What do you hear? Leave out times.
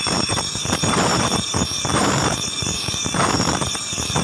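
Electric bench grinder's stone wheel grinding a steel axe head: a steady high-pitched squeal with uneven rasping as the blade is pressed against the spinning wheel.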